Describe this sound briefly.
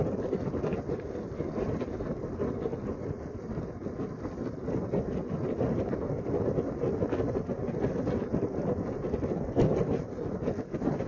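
Steady rushing of wind and rain on a bicycle-mounted camera riding through heavy rain, with many small ticks of raindrops striking the camera.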